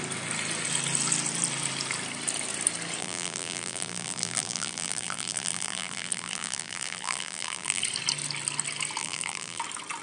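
Water pouring from a plastic container into a long rubber glove, filling it. The pour grows fainter and more broken toward the end.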